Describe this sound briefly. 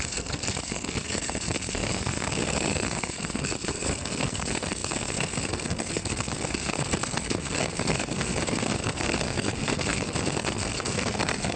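Caterham Roadsport race car's Ford Sigma 1.6 four-cylinder engine running hard at racing speed, picked up by an onboard camera with heavy wind rush over the open car. The sound is steady and loud, with no pauses.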